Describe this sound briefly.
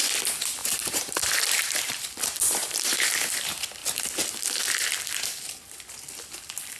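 Hands squishing and pressing thick foamy slime, with many small pops and crackles of trapped air in irregular bursts.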